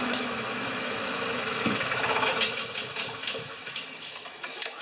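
Lawn-Boy mower's small Honda four-stroke engine running, with the old BPR5ES spark plug fitted as a test of whether that plug is the cause of the mower quitting. It grows quieter through the second half.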